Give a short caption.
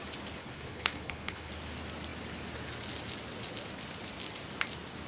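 Glitter shaken from a small glass vial onto a bowl of foam beads and slime add-ins.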